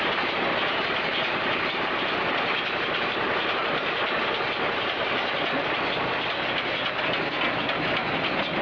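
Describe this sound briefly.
Welger WSA 350 small square baler working hay behind a tractor: a loud, steady mechanical clatter over the tractor's engine running.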